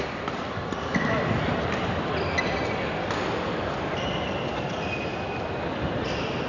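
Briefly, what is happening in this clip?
Badminton rally.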